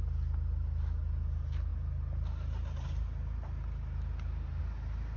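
The Land Rover Defender 130's Puma 2.2-litre four-cylinder diesel idling steadily, a low, even rumble.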